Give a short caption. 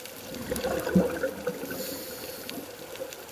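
Scuba diver breathing through a regulator, recorded underwater.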